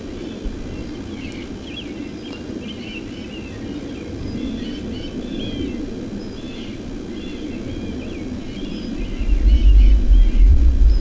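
Small songbirds chirping and singing in a field, many short calls throughout over a steady outdoor hiss. About nine seconds in, a loud low rumble comes in and covers the lower end.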